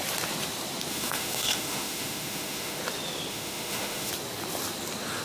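Footsteps crackling on dry leaf litter and twigs on a woodland floor, with one sharp snap a little over a second in and a few lighter crackles just after.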